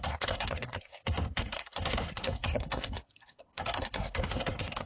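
Typing on a computer keyboard in quick runs of keystrokes, with two brief pauses, about a second in and just after three seconds.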